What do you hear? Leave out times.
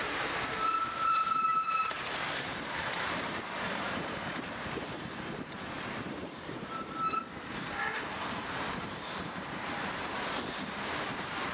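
City street traffic heard from a moving bicycle: a steady rushing din of cars and vans, with a few short high-pitched tones cutting through it.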